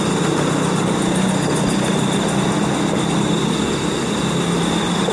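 Swift stream water rushing steadily below a bridge, a constant rush of fast-flowing water.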